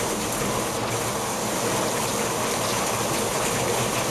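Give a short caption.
Heavy thunderstorm downpour.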